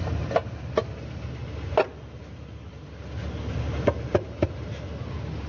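Sharp metallic clinks of tools and engine parts being handled on a bare cylinder head: six short knocks with a brief ring, two close together early and a quick run of three near the end, over a steady low rumble.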